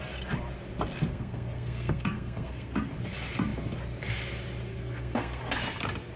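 Irregular sharp metal clinks and clanks, about a dozen, from a wrench on the rear brake caliper bracket bolts and from the steel caliper bracket and brake pads being worked off the hub, over a steady low hum.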